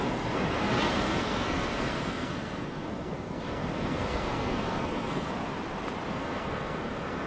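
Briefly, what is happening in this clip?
Ocean surf breaking and washing up the beach, with wind buffeting the microphone.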